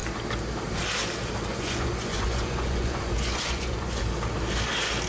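Cut collard green leaves rustling and swishing as handfuls are dropped into a pot of hot broth, three soft swells of it, over a steady low hum.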